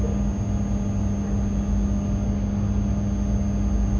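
Steady electrical hum with a low rumble and a faint high whine under it, unchanging throughout: the background noise of the recording microphone.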